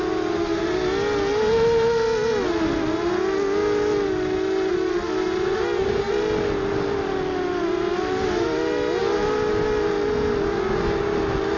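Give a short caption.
FPV racing quadcopter's electric motors and propellers whining, heard from a camera on the drone, the pitch wavering up and down constantly with the throttle.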